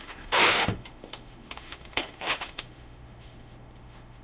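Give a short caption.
Plastic cling film tearing.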